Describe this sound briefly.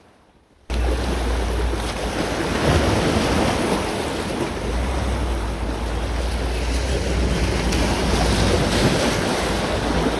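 Sea surf washing on the shore.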